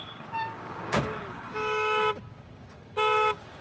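A sharp thump about a second in, then a vehicle horn honks twice, a longer honk followed about a second later by a short one.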